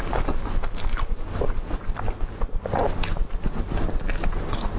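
Close-miked biting and chewing of a soft bread roll filled with mochi: a run of short, irregular mouth sounds over a steady low hum.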